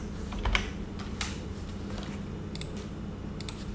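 A few faint, scattered computer-keyboard clicks over a steady low hum.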